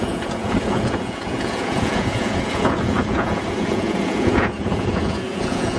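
7.5-inch gauge ride-on miniature train running along its track: a steady rumble of wheels on rail, with wind on the microphone and a few sharp clacks.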